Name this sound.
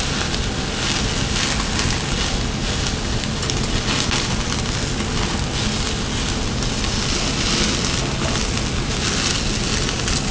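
sizzling food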